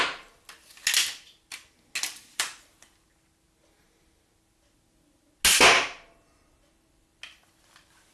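Adderini magazine-fed pistol slingbow shooting: two sharp snaps about six seconds apart, each followed a fraction of a second later by a second crack. Between the two shots comes a run of lighter clacks as the slingbow is cycled for the next bolt.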